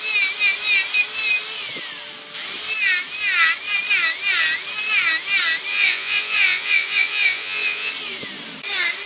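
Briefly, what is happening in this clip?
Handheld angle grinder grinding into a turned wooden workpiece. Its motor whine wavers up and down in pitch as the disc bites into the wood and eases off, over a gritty rasp.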